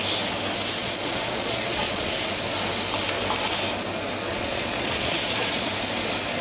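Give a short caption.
Pork loin steaks sizzling steadily on a hot ridged grill pan.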